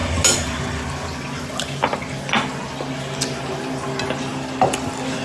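Close eating sounds while eating grilled chicken by hand: about five short, wet mouth smacks and clicks, the loudest about two and a half seconds in.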